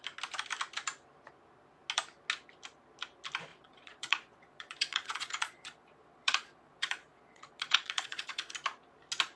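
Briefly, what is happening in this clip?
Typing on a computer keyboard: quick runs of keystrokes in irregular bursts, separated by short pauses.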